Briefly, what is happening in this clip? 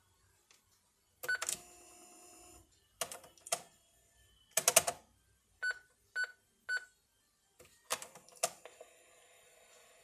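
Buttons being pressed on a Panasonic KX-T4311 answering machine, whose microswitches have been cleaned.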